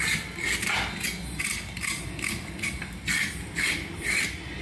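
A kitchen knife scraping over a peeled raw nendran plantain in quick short strokes, about two to three a second, cleaning off leftover bits of peel and fibre.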